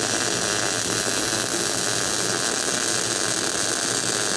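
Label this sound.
MIG welder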